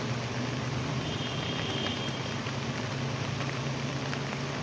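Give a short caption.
Floodwater rushing steadily down a flooded street channel and pouring from a wall culvert, an even rush of water.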